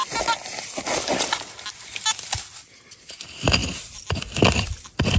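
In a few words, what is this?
digging pick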